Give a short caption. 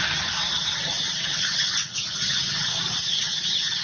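Steady high chirring of insects.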